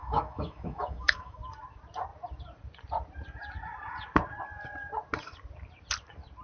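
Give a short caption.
Metal spoon clinking and scraping against a plate of rice: a scattering of sharp clicks.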